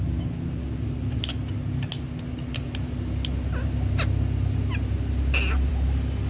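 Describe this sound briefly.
Ringneck parakeets giving short, sharp chirps and clicks, scattered through.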